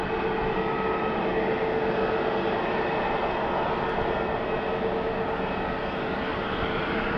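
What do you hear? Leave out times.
Airbus A321neo's CFM LEAP-1A32 turbofan engines at taxi power.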